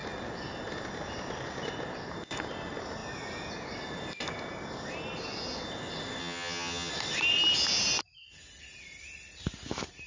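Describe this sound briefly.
Forest ambience: a bird calls again and again in short dipping notes over a steady rushing noise and a high, thin insect drone.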